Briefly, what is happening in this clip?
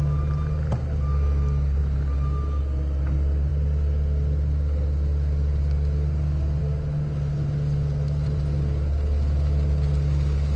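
Cat 279D compact track loader's diesel engine running steadily, with its backup alarm beeping in three stretches as the machine reverses.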